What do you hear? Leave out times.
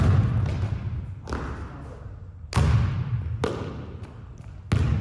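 Basketball dribbled on a hardwood gym floor.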